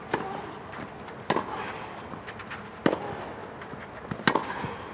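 Tennis ball struck back and forth with rackets in a baseline rally: four sharp hits about a second and a half apart, each with a short echo.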